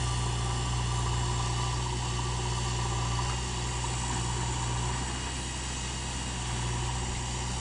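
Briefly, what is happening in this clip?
Diesel engines of a Mahindra 595 DI tractor and a JCB 3DX backhoe loader running steadily at idle, a constant low engine hum.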